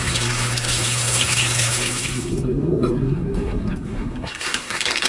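Water running from a tap into a sink over hands, stopping about two seconds in. A few light clicks and rustles near the end.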